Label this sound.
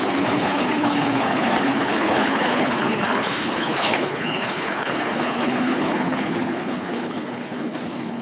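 garbage truck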